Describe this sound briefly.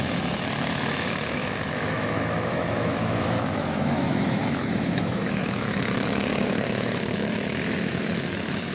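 Racing cars in the Modified Predator class, fitted with small modified Predator engines, running flat out around a dirt oval. Their engines make a steady, unbroken drone that swells and eases slightly as the field circulates.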